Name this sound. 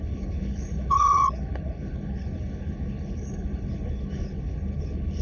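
monkey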